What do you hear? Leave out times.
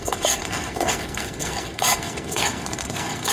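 Coffee beans being stirred around a metal pan.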